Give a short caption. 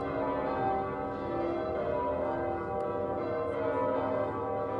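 Wells Cathedral's church bells being rung in change ringing by practising bell ringers: a continuous, even stream of overlapping bell strokes.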